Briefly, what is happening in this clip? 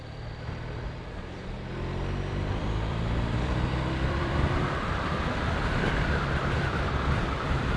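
BMW R1200RT boxer-twin engine under a rider's acceleration.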